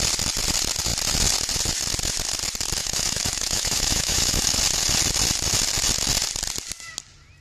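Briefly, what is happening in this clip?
TNT Fireworks Eternal Eruption ground fountain hissing steadily as it sprays sparks.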